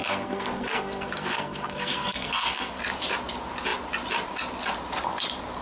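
Eating sounds: a metal spoon clinking and scraping against a stainless-steel bowl while scooping fried rice, with chewing, heard as irregular light clicks and crunches several times a second.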